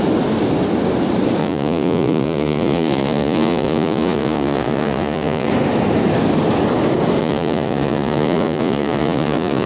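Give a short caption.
Ocean surf breaking and washing up a sandy beach at the water's edge, with wind on the microphone.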